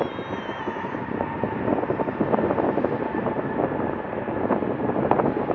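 Boeing 787 Dreamliner jet engines running: a steady rushing noise, with a faint steady whine coming in about one and a half seconds in.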